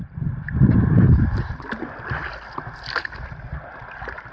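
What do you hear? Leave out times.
Kayak paddling on calm lake water: water lapping and gurgling against the hull, with small splashes and drips from the paddle.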